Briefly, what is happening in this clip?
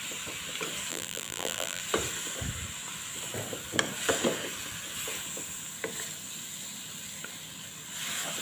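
Spoon and wooden spatula scraping and knocking against a metal cooking pot as boiled potatoes are dropped in and stirred into a peas-and-spice mixture, with short irregular clacks throughout over a steady sizzle.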